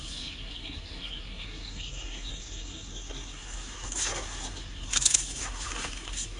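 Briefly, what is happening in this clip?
Outdoor lakeside ambience: many small birds chirping and twittering over a steady low hum.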